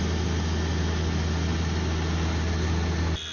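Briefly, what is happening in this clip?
Tormach PCNC 770 CNC mill's spindle and end mill cutting a steel plate: a steady machining noise.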